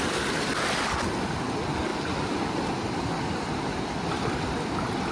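Surf washing in the shallows with wind on the microphone, and a brief louder rush of noise about a second in.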